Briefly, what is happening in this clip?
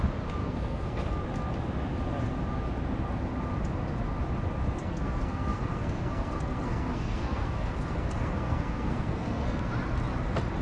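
Steady city street background noise: traffic and indistinct voices.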